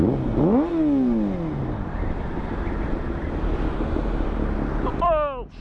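Kawasaki ZX6R's 600cc inline-four engine rising in revs for about a second, then falling off over the next second, with steady wind and road noise on the helmet microphone after that. Near the end there is a brief, sharply falling pitched sound.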